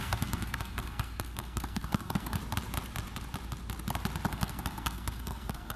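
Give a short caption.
Two basketballs dribbled fast and low on a hardwood gym floor, one in each hand, in a dense, rhythmic run of bounces.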